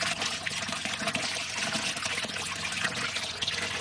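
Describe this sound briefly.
A small garden water feature running steadily: water spills over the lip of a three-lobed stone bowl and splashes and trickles into the pool of a half-barrel reservoir below.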